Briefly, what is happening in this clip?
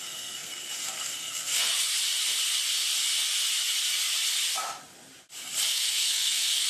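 Stovetop pressure cooker whistling as its weighted steam vent blows off: a faint hiss builds.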